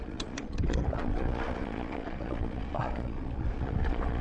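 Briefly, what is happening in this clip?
Wind buffeting the microphone in a steady rush.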